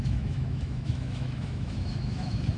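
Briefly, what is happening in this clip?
A steady low engine hum.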